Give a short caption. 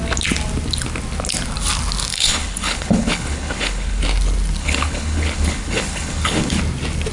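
A person chewing food close to the microphone.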